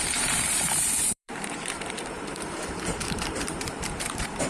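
Whole garam masala spices (black pepper, cumin, bay leaves, cloves) poured from a plastic packet into a plastic tub: a hissing rattle of small seeds for the first second or so that breaks off abruptly. After that come scattered light crackles of the plastic packet being handled.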